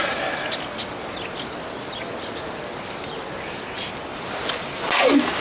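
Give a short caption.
Katana blade cutting through a thick sheet-metal can.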